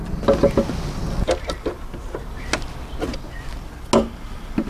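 Scattered light knocks and clicks of hand tools, end-cutting pincers and a chisel, being handled against the wooden radio cabinet and workbench. The sharpest knock comes about four seconds in.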